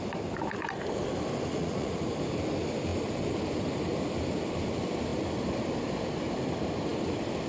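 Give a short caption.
Rushing water of a mountain torrent pouring over rocks into a pool: a steady roar.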